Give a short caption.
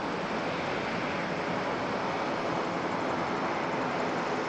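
Airbus A400M's four TP400 turboprop engines running on the ground.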